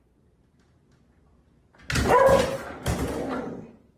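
A small terrier barking twice in quick succession at the front door, the first bark the louder.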